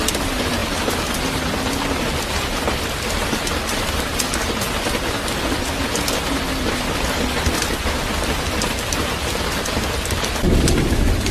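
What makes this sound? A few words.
rain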